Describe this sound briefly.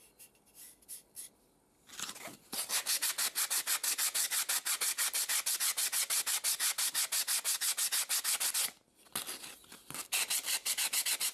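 Sandpaper rubbed briskly back and forth over an old wooden tenon-saw handle, taking off the old varnish and sealant. Two long runs of rapid, even strokes come with a short break between them.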